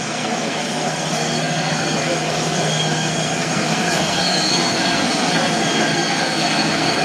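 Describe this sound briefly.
Steady rumbling drone of a steamship's machinery heard inside the ship, with a few held humming tones, slowly growing louder.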